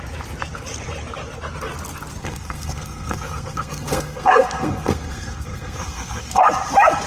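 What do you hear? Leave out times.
A dog barking.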